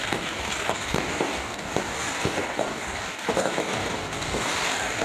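Fireworks going off: a steady run of sharp pops, about two or three a second, over a hissing crackle, growing denser about three seconds in.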